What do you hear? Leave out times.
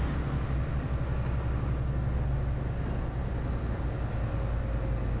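Inside the cab of a 38-tonne lorry driving on a snowy road: the diesel engine's steady low drone.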